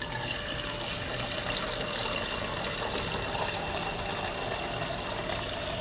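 Maytag refrigerator's door water dispenser running a steady stream of water into a plastic shaker cup, with a faint steady hum under it. A click right at the start as the flow begins.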